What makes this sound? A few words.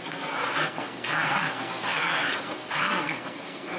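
dog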